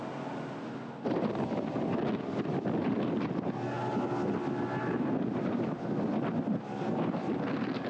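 Outboard-powered boat running at speed over open water, with wind buffeting the microphone. About a second in, the wind noise jumps suddenly louder and rougher and stays gusty.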